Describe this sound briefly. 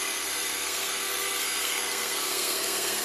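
Makita DUN501WZ 18 V brushless pole hedge trimmer running steadily, its motor and blades going with no let-up.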